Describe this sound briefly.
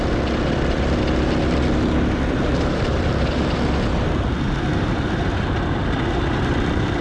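Dirt bike engine running steadily under way on a rough dirt track, mixed with wind noise on the microphone.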